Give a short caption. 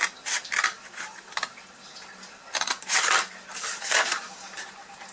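Scissors snipping through cardstock, cutting slits along scored lines: several short runs of snips with quiet pauses between them.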